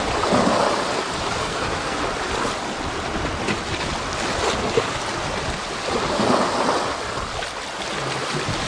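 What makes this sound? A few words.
wind and waves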